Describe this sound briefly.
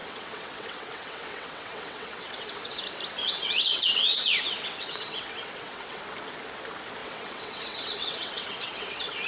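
A male common rosefinch singing.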